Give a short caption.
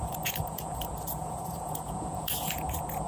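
Plastic caps of lip-tint tubes clicking off and on.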